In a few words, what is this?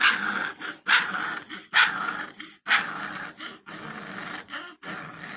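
puppy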